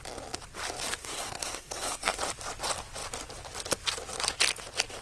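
A frayed plant-stalk brush dabbing and scraping chili sauce onto the crisp skin of a spit-roasted chicken: dense, irregular wet crackling and rustling, with a few sharper clicks toward the end.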